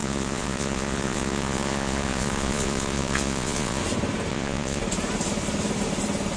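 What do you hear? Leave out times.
Pressure washer running steadily, its motor and pump humming while the water jet hisses against a motorcycle.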